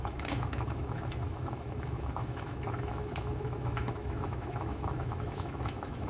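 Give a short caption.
Pot simmering on the stove: a low steady hum with scattered light ticks and pops.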